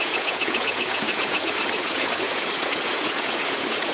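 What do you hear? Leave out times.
Walang kecek katydid (bush cricket) singing.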